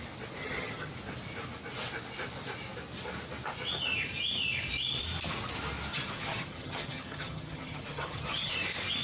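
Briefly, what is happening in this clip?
Wet dogs moving about after a bath, with light clicks and rustles throughout.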